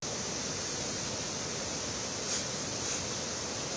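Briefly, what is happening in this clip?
Steady rush of the flooded Ghataprabha River pouring over stepped rock falls.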